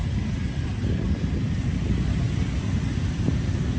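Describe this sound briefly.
Steady rumble of street traffic, cars and motorbikes running, with no single vehicle standing out.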